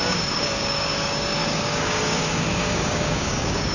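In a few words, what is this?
motorcycle engine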